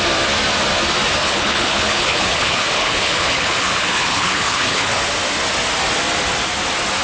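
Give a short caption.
Supercharged engine of a modified 2WD pulling truck running while hooked to the sled, revving up with a rising pitch.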